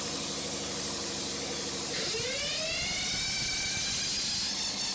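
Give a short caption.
Deutz engine of a pump unit running steadily.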